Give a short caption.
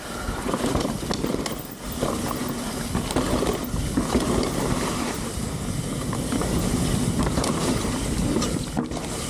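Mountain bike ridden down a dirt trail: tyres rolling over the ground, with frequent rattles and knocks as the bike hits bumps.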